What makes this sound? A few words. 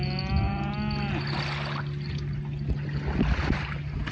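animal call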